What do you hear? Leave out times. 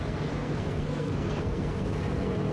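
Motorboat running over open water: a steady rush of water and wind over a low engine drone, slowly growing louder.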